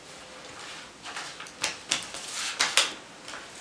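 Hands working at a tabletop: a few short, sharp rustles and taps from about a second in until near the end, as salt-dough ornament clay and a sheet laid under it are handled and pressed.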